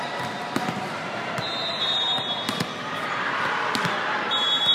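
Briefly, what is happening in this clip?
A ball being hit and bouncing on a gym floor.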